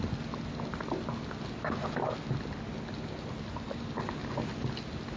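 Border Terrier eating chunks of raw beef liver off a plate: faint, irregular chewing and smacking, with a cluster of louder bites about two seconds in.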